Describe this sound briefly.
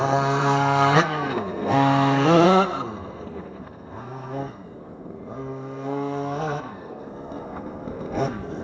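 Redcat Rampage MT V3's small two-stroke gas engine revving up and falling back over and over as the truck is driven hard over dirt.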